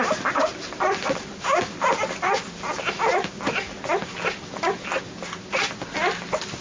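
A litter of one-week-old poodle puppies squeaking and whimpering as they nurse, with short rising squeaks coming several times a second.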